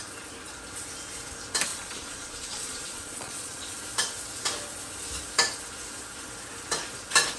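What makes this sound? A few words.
wok stir-frying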